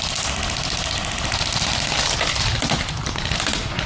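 Airsoft guns firing: a long, rapid, even string of shots on full auto for about two seconds, then scattered single shots.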